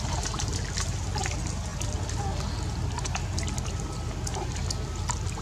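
Shallow water splashing and trickling as young macaques wade and paddle through a muddy pond: many small, irregular splashes and drips over a steady low rumble.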